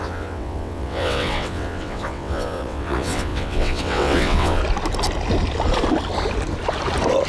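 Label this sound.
fish splashing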